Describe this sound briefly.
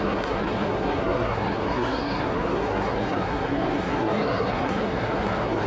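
Steady low hum and rumble of a container port, with a few short, high bird chirps scattered over it.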